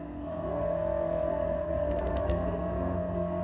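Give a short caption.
Citroën AX GTI's four-cylinder engine under hard acceleration, heard from inside the cabin.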